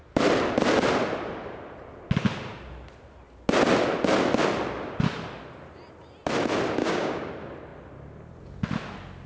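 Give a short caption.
Aerial fireworks shells bursting in the sky, each sharp bang trailing off.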